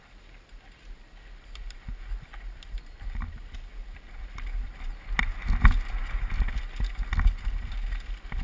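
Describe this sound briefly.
Downhill mountain bike clattering and rattling over a rough dirt and stone trail, with wind rumbling on the rider-worn GoPro's microphone.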